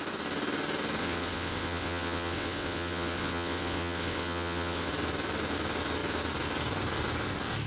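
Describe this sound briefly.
Enjomor hit-and-miss model engine, single-cylinder, catching after a hand spin of the flywheel.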